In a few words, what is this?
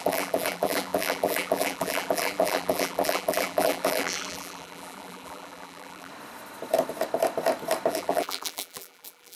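scissors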